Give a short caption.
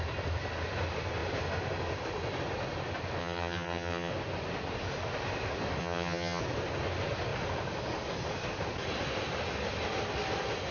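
Freight cars of a passing train rolling by close at speed, their wheels running loud on the rails.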